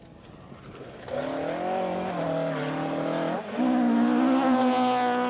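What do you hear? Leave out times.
Ford Escort Mk2 rally cars sliding through gravel corners one after another, their engines revving hard, rising and falling in pitch with the throttle and gearchanges, in a string of short separate passes. The last pass is quieter, a car still some way off.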